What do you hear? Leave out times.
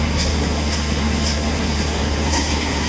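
Steady hum of the power unit of a Holland mobile flash butt welding rig, running evenly.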